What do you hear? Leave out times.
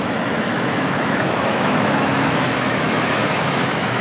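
Steady city street ambience dominated by road traffic noise, with vehicles passing.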